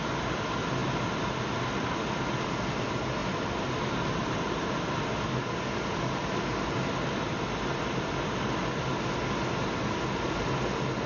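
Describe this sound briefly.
Steady cabin noise of a jet airliner climbing after takeoff: engine drone and rushing air heard from inside the cabin, with a low hum and a higher steady tone underneath.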